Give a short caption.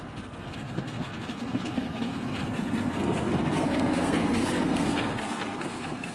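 Narrow-gauge Henschel steam locomotive passing close by, its exhaust chuffing over the hiss of steam from the cylinder drain cocks.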